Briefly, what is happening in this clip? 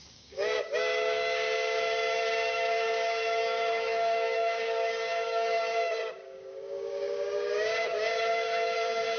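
Multi-note chime steam whistle of Tweetsie Railroad's No. 12, a Baldwin 4-6-0 steam locomotive, blown in two long blasts.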